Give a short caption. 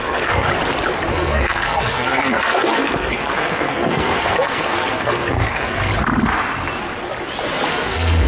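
Water sloshing and splashing in irregular bursts as a Nile crocodile wades and settles into shallow river water to cool off.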